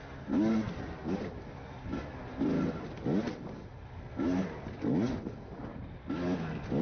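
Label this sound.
motorcycle engine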